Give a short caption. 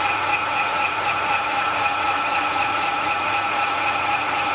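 Metal lathe taking a turning cut on the outside diameter of a model locomotive driving-wheel blank with a carbide insert tool. A steady running sound with several held tones over the hiss of the cut.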